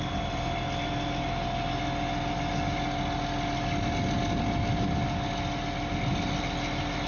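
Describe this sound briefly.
Freightliner concrete pump truck's diesel engine running and driving the hydraulics of a Putzmeister 52-metre boom as it unfolds, with a steady whine over the engine.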